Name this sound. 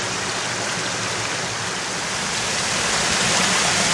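river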